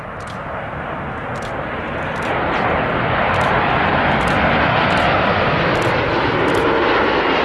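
Jet engine noise of a Boeing 787-9 airliner on landing approach passing low and close, a steady rushing sound that swells to its loudest about halfway through and then cuts off suddenly at the end.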